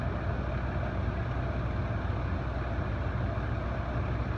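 Fire ladder truck's diesel engine running steadily with a low, even drone, kept running to power the extended aerial ladder.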